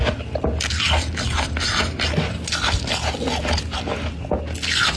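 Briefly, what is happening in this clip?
Metal spoon scraping and crunching through thick freezer frost in many short crackling strokes.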